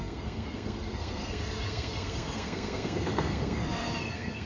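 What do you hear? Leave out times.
A CSX diesel freight locomotive passing close.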